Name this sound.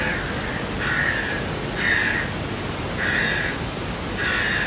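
bird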